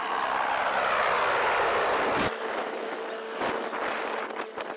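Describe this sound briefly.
Mil Mi-17 military helicopter flying low overhead.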